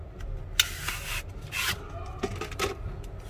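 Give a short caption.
Cardboard packaging being handled: a white box's sleeve slid off its inner tray, with rubbing, scraping sounds and small taps.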